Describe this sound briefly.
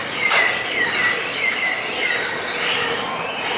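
Tropical rainforest dawn chorus: many birds chirping and whistling over a steady high-pitched insect drone.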